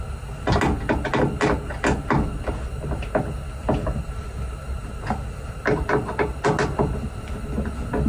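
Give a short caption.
Scattered light clicks and knocks, coming in clusters, as a plastic grab handle and its mounting screws are worked into the van's roof headliner by hand.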